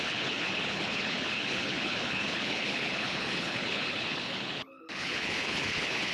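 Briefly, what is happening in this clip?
Waterfall pouring into a rocky pool, a steady rush of falling water.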